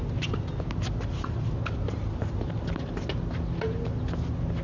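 Tennis rally: a racket strikes the ball with a sharp pop on the serve at the very start, then comes a scatter of lighter knocks from ball bounces and the distant return. A loud forehand racket strike comes about four seconds in.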